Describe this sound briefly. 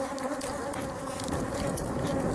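Honeybees buzzing around an opened hive: a steady swarm hum held on a few pitches.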